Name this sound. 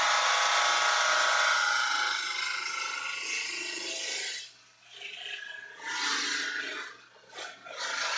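bandsaw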